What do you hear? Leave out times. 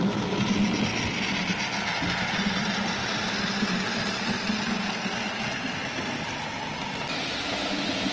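Model trains running on the layout: a steady whirr of motors and wheels on the track.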